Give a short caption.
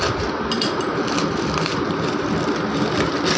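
Plastic wrapping crinkling in several bursts as it is peeled off a gray lump, with a few sharp clicks of pieces on a steel plate, over a steady background hum.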